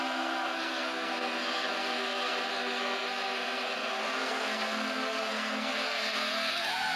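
FPV quadcopter's T-Motor brushless motors and propellers whining in flight, several pitches sounding at once. The pitch climbs near the end as the quad banks into a turn.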